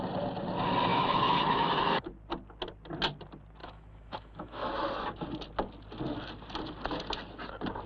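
A van braking to a stop with a squeal, which cuts off abruptly about two seconds in. Then comes a run of scattered clicks and knocks: the van's door being opened and a wicker hamper handled.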